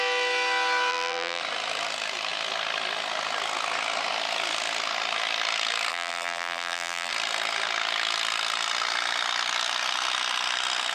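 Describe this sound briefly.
A multi-note horn sounds two long, steady blasts.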